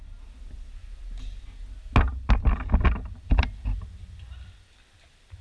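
Armored sparring: weapons striking round shields and armor, about five sharp blows in a second and a half, over a low rumble.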